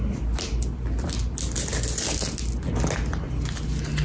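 A deck of cards being gathered off a table and shuffled by hand: faint, scattered soft rustles and light taps of card against card.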